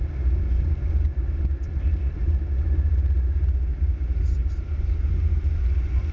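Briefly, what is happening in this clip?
Steady, heavy low rumble inside the flight deck of a Boeing 737-800 rolling down the runway after landing.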